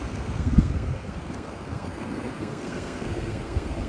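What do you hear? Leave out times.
Sea surf washing onto a beach, a steady noisy wash, with wind rumbling on the microphone.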